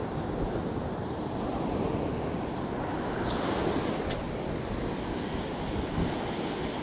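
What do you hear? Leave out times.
Surf breaking and washing up the beach, with wind buffeting the microphone and a few faint clicks.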